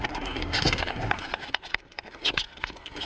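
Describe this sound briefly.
Mountain bike rattling and clattering down a rocky, rooty trail, with frequent sharp knocks as the wheels hit rocks and roots.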